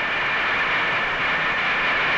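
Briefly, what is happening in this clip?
Compressed air rushing steadily from the tip jets of a hose-fed cruciform hovering test model.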